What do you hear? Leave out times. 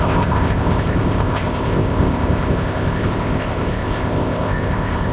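Metso 130 jaw crusher running under load, crushing blasted limestone: a steady heavy rumble of the machine with a constant clatter and knocking of rock breaking and tumbling in the crushing chamber and feeder.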